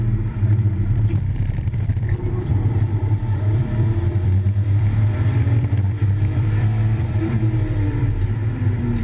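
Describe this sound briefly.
BMW E36 engine heard from inside the cabin, revving up and down through the gears at racing pace, its pitch rising and falling again and again over a constant low drone.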